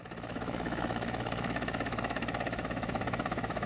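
Large military transport helicopter flying low on its approach to land, with the loud, steady, rapid beat of its rotor blades over the engine noise.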